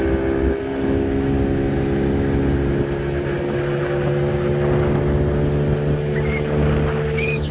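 Outboard motor running steadily at cruising speed as a small boat travels up the river, with rushing wind and water noise over it.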